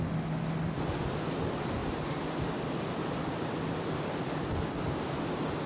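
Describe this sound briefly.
Wind blowing across the microphone and the rush of the sea on the open deck of a large car ferry underway, over a steady low hum from the ship's engines.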